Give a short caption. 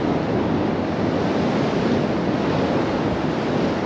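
Atlantic surf washing onto the shore: a continuous rush of water that swells and eases slightly in loudness.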